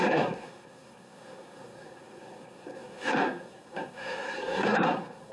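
Metal drywall taping knife scraped across joint compound on a ceiling corner in four separate strokes, the last one starting sharply near the end.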